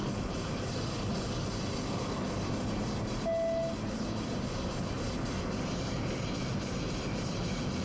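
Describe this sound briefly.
In-cabin road and engine noise from a 2006 Opel Astra Coupe Bertone Edition with a 2-litre engine driving a winding road, the engine note gliding up and down as it goes through the bends.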